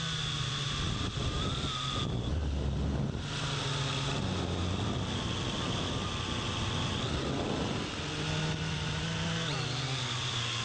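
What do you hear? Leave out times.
Quadcopter drone's electric motors and propellers whining close to the microphone, their pitch rising and falling as the drone descends to the ground.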